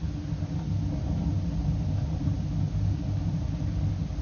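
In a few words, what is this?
rumble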